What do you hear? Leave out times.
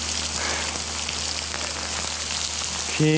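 Stage rain effect: artificial rain falling steadily onto the stage with an even hiss.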